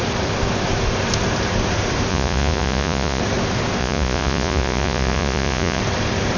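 Steady background noise of an airport apron at an airliner's gate: a continuous even rush with a low machine hum underneath.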